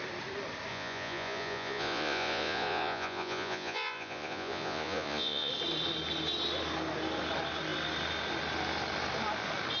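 Busy street traffic with vehicle horns tooting and voices in the background.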